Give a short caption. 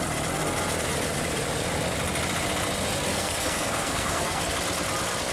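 Auto-rickshaw engines idling and running at a steady level, with the general din of street traffic.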